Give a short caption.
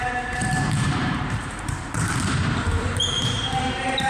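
Volleyballs being spiked and smacking and bouncing on the court floor of an echoing sports hall, with several sharp squeaks from players' shoes on the court.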